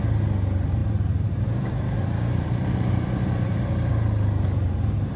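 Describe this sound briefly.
ATV engine running steadily while the machine is ridden along a trail.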